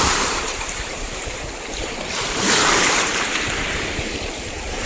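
Sea surf washing in, a steady rush of water with wind on the microphone; one wave surges louder a little under three seconds in.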